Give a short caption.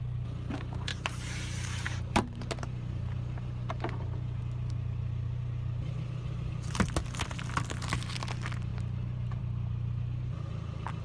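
A car engine idling steadily while its tire rolls slowly over packaged items, giving four short bursts of crackling, snapping and crunching as wrappers and their contents are crushed.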